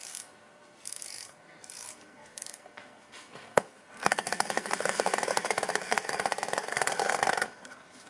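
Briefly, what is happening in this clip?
Clockwork motors of small plastic wind-up hopping toys running down, a fast, even clicking.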